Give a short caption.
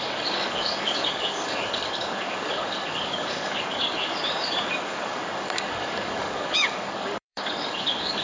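Many small birds chirping and singing over a steady outdoor background noise.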